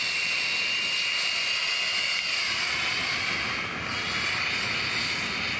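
Jet Joe Jr model gas turbine on a Stryker RC jet running with a steady high whine over a rushing noise as the plane flies away after its hand launch.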